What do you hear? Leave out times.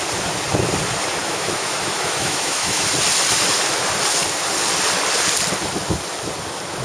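Small waves breaking and washing in over shallow water, with wind buffeting the microphone.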